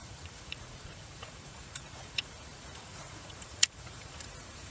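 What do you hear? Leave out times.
Eating sounds: a person biting and chewing cooked river fish held in the hands. Scattered sharp smacks and clicks.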